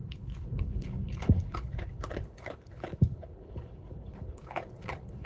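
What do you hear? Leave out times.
A Jindo dog crunching dry kibble from a stainless steel bowl: irregular crunches all through, with two sharp knocks.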